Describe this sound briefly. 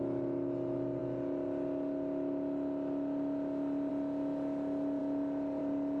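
A 2010 Shelby GT500's supercharged V8 held at steady high revs with the car standing still, its pitch flat for long stretches.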